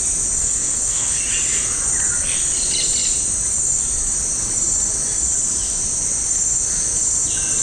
Rainforest atmosphere recorded in Tambopata National Reserve, Perú.